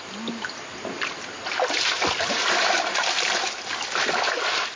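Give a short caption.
Splashing and sloshing of shallow water as a person wades and scoops at it by hand to catch fish.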